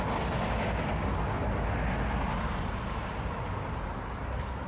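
Wind buffeting the microphone outdoors: a steady low rumble with a hiss over it, easing slightly toward the end.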